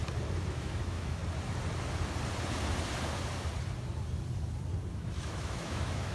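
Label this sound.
surf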